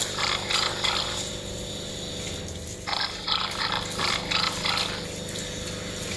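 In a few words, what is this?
animal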